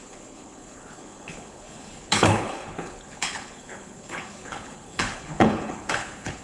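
A door knocking shut about two seconds in, then a run of footsteps on a wooden floor, about two a second.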